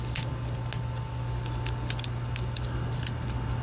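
Small clicks and ticks of a 3D-printed plastic extruder part and its sensor cable being handled as the wire is pressed into place: two sharper clicks in the first second, then a few lighter ticks, over a low steady hum.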